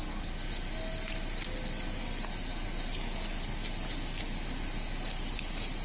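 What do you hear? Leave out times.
Steady station-platform ambience: a continuous high-pitched whine over a low hum, with a few faint clicks.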